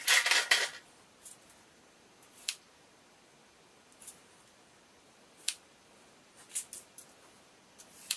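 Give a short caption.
Hand-work noises: a steel tape measure's blade is pulled out and handled against a steel plate and square.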